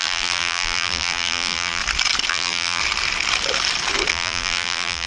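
Plastic wheels of a toy jeep rolling and scraping over rough concrete as it is pushed by hand: a continuous gritty crackle.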